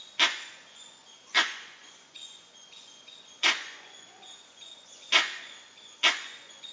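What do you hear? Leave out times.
Tiger lapping water from a muddy pool.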